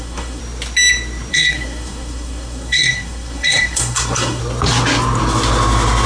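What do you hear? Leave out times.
Oven control panel beeping, about five short keypress beeps, as it is set to 400 degrees.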